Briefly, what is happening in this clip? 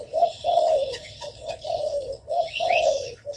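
Many doves cooing almost without pause, their low coos repeating and overlapping, with short high chirps of small birds over them.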